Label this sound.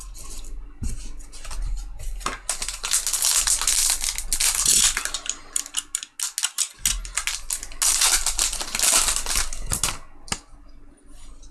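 card pack wrapper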